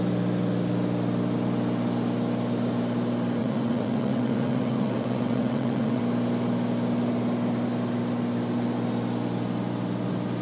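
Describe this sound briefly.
Beechcraft Bonanza's six-cylinder piston engine and propeller heard from inside the cockpit: a steady, loud drone with a few low tones that barely change.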